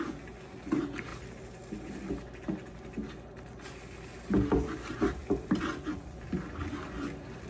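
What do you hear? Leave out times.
Wooden spatula stirring a simmering sauce of tomatoes in a pan, knocking and scraping against the pan in irregular, uneven strokes.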